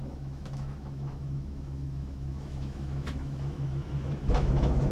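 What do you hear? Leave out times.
Gondola lift machinery heard from inside a cabin.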